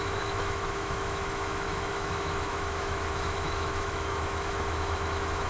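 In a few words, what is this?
hum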